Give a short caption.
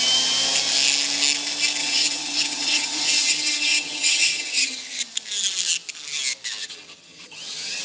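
Small pencil-type die grinder spinning up and grinding on a steel plate: a steady whine under harsh metal-on-metal grinding.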